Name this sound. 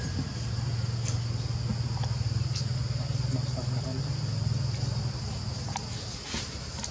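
insects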